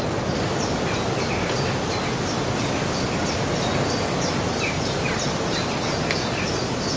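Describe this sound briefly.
Small birds chirping again and again over a steady rush of wind and distant sea surf.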